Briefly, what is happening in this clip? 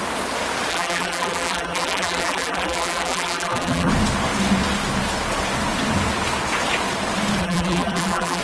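Steady heavy rain falling, a dense even hiss of drops on surfaces.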